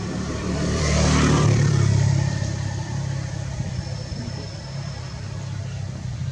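A motor vehicle passing by: a low engine hum with a rush of road noise that swells to its loudest about one and a half seconds in, then fades to a steady drone.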